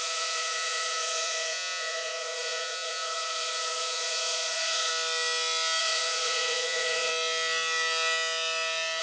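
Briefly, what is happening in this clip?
ACA Allertor 125 rotating outdoor warning siren sounding a steady alert tone, loud.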